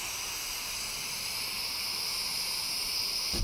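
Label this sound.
butane gas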